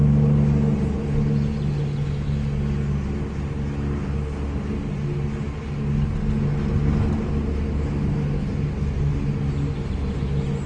the resonant poles of the Pohorje ropeway can be heard all over the place. it also seems to be a popular place for downhill bikers, many of them are rushing down the hills. nature is in a rather bad shape here.
(SD702, DPA4060)